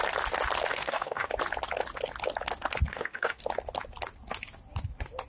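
Applause from a small crowd of clapping hands, dense at first and thinning out to a few scattered claps near the end.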